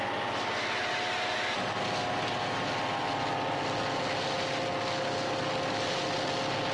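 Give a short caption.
Vacuum excavator's engine and suction blower running steadily, a droning whine with several steady pitches.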